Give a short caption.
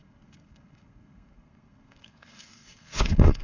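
Handling noise right at the camera's microphone.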